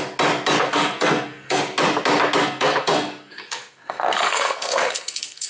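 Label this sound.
hammer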